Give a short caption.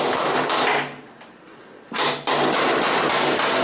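A hammer tapping a thin chisel to split apart the aluminium seat-box panels of a Land Rover Defender at their spot-welded seam.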